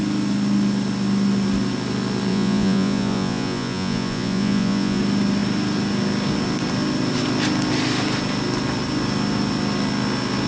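Steady electrical mains hum with tape hiss, unchanging throughout, with a faint high whine over it.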